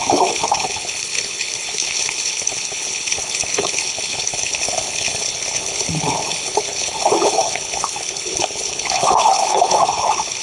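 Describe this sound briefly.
Underwater sound picked up by a camera in its housing: a steady hiss, with a few sharp knocks and several short bursts of bubbling, moving water from a freediver working near the surface.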